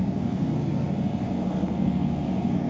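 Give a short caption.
Tyne-class lifeboat's twin diesel engines running at speed as it powers away from the slipway, a steady low drone.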